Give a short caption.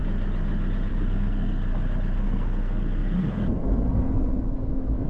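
A small pickup truck's engine idling steadily.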